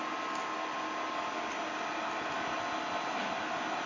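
Dainichi CNC lathe running steadily: a constant machine whine made of several steady tones over an even mechanical hum.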